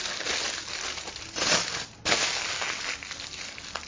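Aluminium foil crinkling and crumpling as it is wrapped around the bagged stem ends of a hand-tied bouquet, with a louder crunch just under two seconds in and a brief pause after it.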